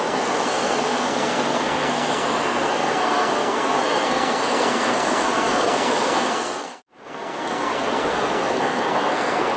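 Steady ambience of a large railway station concourse above the platforms: an even wash of train and hall noise. It drops out briefly twice, about six and a half seconds in and again near the end.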